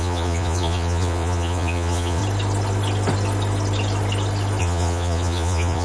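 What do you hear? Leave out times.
Water dripping and trickling steadily in a small enclosure, with a steady low hum underneath.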